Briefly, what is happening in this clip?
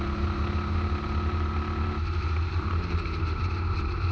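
Formula Vee race car's air-cooled Volkswagen flat-four engine at racing speed, heard from on the car: its pitch climbs and drops back at several gear changes, with wind noise throughout.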